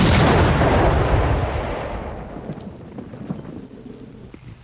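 An explosion: one sudden loud blast that dies away slowly over several seconds into a low rumble.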